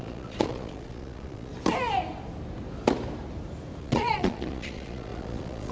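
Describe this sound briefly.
A tennis rally.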